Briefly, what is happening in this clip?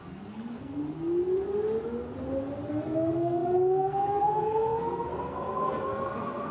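Tokyu 8500 series electric train accelerating away from a station, heard from inside the car.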